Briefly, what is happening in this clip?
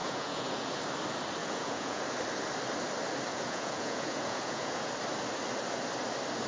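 Steady, even rush of flowing water from a rocky forest stream and waterfall, unbroken throughout.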